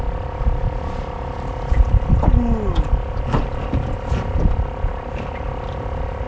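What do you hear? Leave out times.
Light clicks and small rattles of fishing tackle being handled as a hook is baited, over a steady two-pitched hum.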